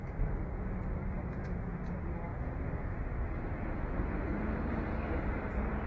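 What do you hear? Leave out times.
Steady rush of wind and choppy seawater, with a low rumble and a few faint ticks.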